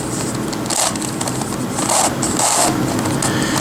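Plastic layers of a Crazy Radiolarian twisty puzzle being turned by hand: three short scraping turns, the last two close together, then a fainter one near the end.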